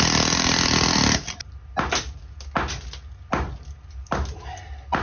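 A power tool running against the concrete floor in one steady burst of about a second and a half, then stopping. After it come scattered light knocks and scrapes of broken concrete rubble.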